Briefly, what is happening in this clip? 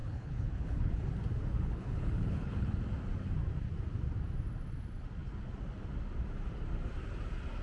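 A motorcycle engine running under a steady low rumble of riding noise.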